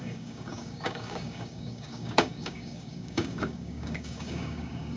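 A few sharp clicks and knocks, the loudest about midway, as an antenna cable is handled and plugged into a TV, over a low steady hum.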